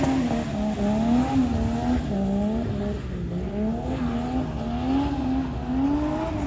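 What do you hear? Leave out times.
Toyota JZX100 drift car's engine.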